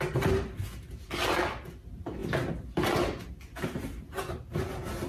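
Cardboard shoe box being opened and handled: a series of short scraping, rubbing sounds as the lid and flaps slide against the box, about six over a few seconds.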